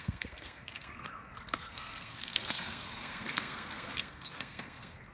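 Cardboard shipping box being handled: a few sharp knocks as it is shifted, then a stretch of scratchy scraping as a small cutter is run along the packing tape on top to open it.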